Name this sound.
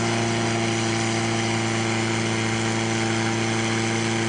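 fire pump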